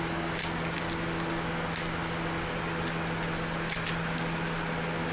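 A handful of light metallic clicks and ticks from a timing chain being handled and fitted over the cam sprockets of a VW 12-valve VR6 engine, over a steady low hum.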